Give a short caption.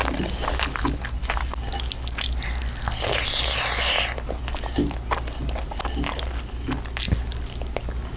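Close-miked eating: a person biting and chewing pieces of fried chicken leg in thick curry, with many small wet mouth clicks throughout and a low steady hum underneath.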